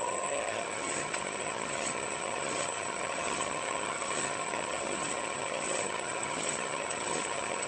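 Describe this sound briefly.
VFD-driven metal lathe spinning up with a rising whine and running steadily, a file stroked over the turning threaded bolt in faint regular strokes.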